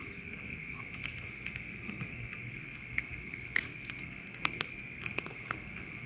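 Raccoons chewing and gnawing on a carved pumpkin, a scatter of small crunches and clicks with rustling in the straw; the sharpest crack comes about four and a half seconds in.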